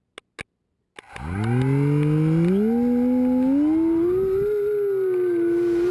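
Electric motor of a battery-powered FPV model aircraft spinning up for takeoff, its whine rising in steps and then holding near full power. Two short clicks come just before it starts.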